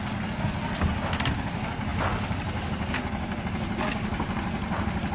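An engine idling steadily, with a few short knocks and clatters over it.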